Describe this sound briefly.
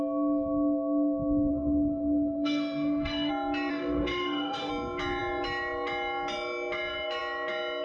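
Russian Orthodox church bells rung by hand from ropes in the belfry.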